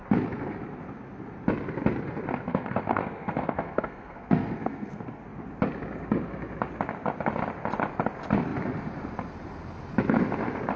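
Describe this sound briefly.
Fireworks display: aerial shells bursting in repeated volleys of sharp bangs with dense crackling.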